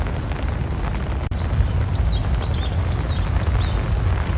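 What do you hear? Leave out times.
Steady rain falling on leaves and a wooden boardwalk, with scattered louder drops landing close by.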